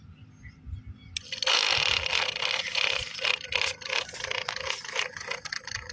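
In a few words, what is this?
drilling machine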